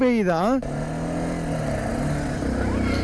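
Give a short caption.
Motorcycle engine running at road speed, heard from the rider's seat, its low drone easing slightly down in pitch.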